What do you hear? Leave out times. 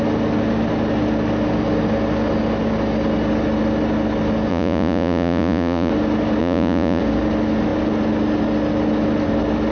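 Diesel engine of a rail-mounted tie-handling crane running steadily as its grapple boom moves.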